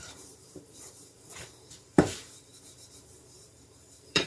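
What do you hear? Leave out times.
Rolling pin rolling out thin samosa dough on a kitchen counter: faint rubbing broken by sharp knocks of the pin.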